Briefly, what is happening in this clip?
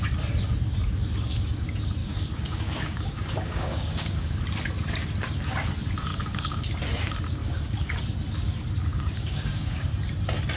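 Shallow water trickling and gurgling over muddy rocks, with many small scattered splashes and ticks.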